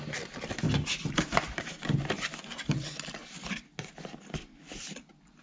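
Irregular crinkling, rustling and short clicks of a cardboard pastry box and its wrapping being handled and opened, with a quiet moment near the end.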